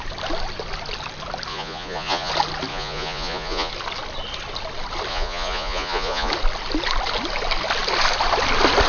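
Small waves lapping and splashing irregularly against the rocks of a riprap shoreline.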